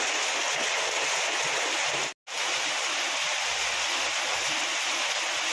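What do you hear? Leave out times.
Steady rain falling on dense leaves and bamboo, an even hiss.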